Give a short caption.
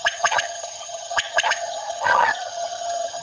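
Common quail calling over and over, many short sharp notes in quick irregular succession, often overlapping.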